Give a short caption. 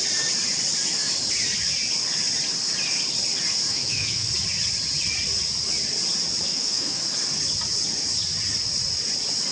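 A steady, high-pitched chorus of insects, unbroken throughout.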